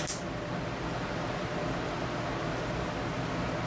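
Steady low hiss of room tone, with no distinct sounds standing out.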